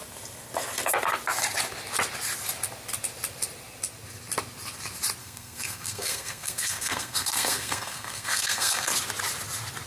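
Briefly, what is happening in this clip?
Pages of a small paperback guidebook being leafed through by hand.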